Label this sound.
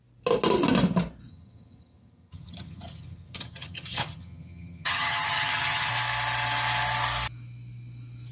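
kitchen tap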